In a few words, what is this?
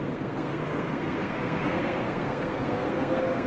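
engine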